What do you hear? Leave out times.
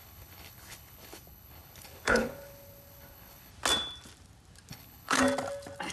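Heavy blows driving a log down onto the blade of a metal kindling splitter.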